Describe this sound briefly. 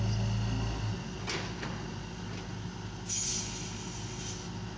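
Hitachi EX90 wheel excavator's diesel engine running, its pitch dipping and rising several times as the boom and arm are worked.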